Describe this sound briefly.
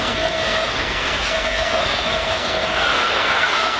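Intermodal freight train's container wagons rolling past on the rails: steady rolling noise with a ringing tone that comes and goes.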